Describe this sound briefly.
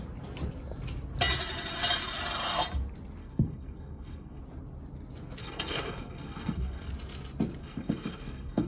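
Scattered light clinks and knocks of dishes being handled while cat food is readied.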